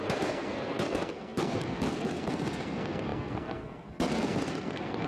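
Daytime festival fireworks going off in a rapid barrage: continuous crackling with repeated sharp bangs, the loudest about three and a half seconds in.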